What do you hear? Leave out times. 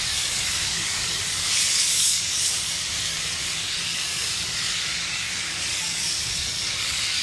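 C56 160 steam locomotive starting off with its cylinder drain cocks open.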